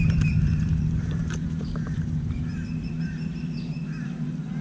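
Steady low electric hum from the bass boat's bow-mounted trolling motor, fading out near the end, with a bird calling over it in many short, repeated honking notes. A few sharp clicks come in the first half-second as the small bass is swung aboard.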